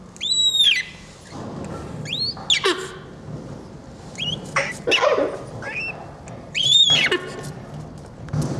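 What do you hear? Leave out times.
Three-week-old umbrella cockatoo chicks giving begging calls.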